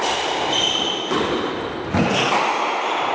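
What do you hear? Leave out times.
A squash rally.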